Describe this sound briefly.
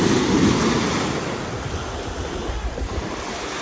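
Small waves breaking and washing up on a sandy beach, the surf swelling and fading several times, with wind rumbling on the microphone.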